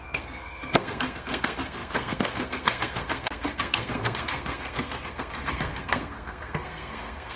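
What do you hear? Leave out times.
A two-handled curved rocking knife chopping walnuts on a wooden board: rapid, irregular knocks and crunches as the blade rocks back and forth.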